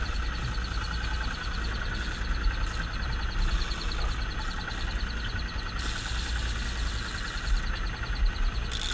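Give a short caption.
Steady low rumble of wind and a boat at sea.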